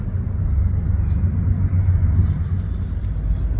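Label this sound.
cricket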